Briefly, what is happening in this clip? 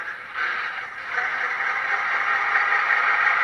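Heljan OO gauge Class 05 diesel shunter model playing its Mr Soundguy DCC sound file through a small 18x13 speaker.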